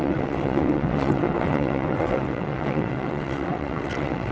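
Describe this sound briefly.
Tokyo Metro Hibiya Line train running at speed, heard from inside the passenger car: a steady rumble of wheels and motors with a few sharp clicks scattered through.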